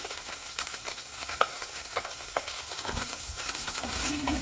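Minced garlic sizzling in hot oil in a pot, with a wooden spoon stirring it and knocking sharply against the pot several times, the loudest knock about one and a half seconds in.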